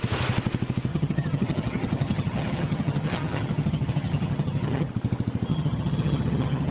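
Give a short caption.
Small motorcycle engine running steadily at low revs with an even, pulsing throb.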